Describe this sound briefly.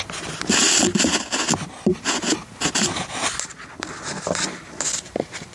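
Irregular scraping, rustling and sharp clicks of a person reaching about among attic joists and insulation, mixed with handling noise on the camera.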